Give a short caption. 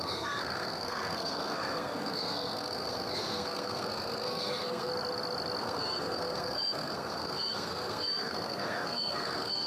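Birds chirping and whistling at dawn, many short calls repeating over a steady high-pitched insect buzz.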